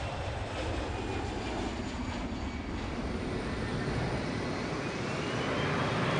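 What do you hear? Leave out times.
Business-jet turbofan engines of an Embraer Praetor 600 running.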